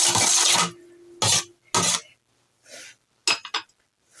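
A spoon stirring batter in a stainless steel mixing bowl, scraping and clinking against the metal for about a second, with a faint ring from the bowl. Two sharp clinks follow, then a quick few light taps.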